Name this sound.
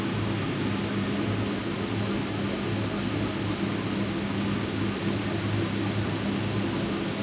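frying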